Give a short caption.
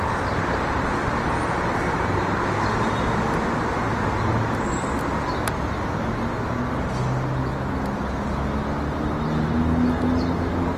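Boeing 787 jet engines on approach overhead: a steady, broad jet roar.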